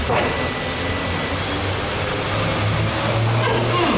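A low, steady engine hum, growing louder about three seconds in.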